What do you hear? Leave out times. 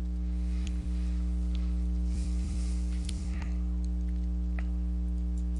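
Steady electrical mains hum in the recording.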